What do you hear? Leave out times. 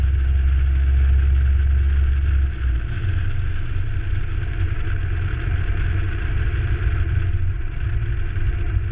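Ford Ranger 4WD driving steadily along a dirt forest track: a constant low rumble of engine and tyres.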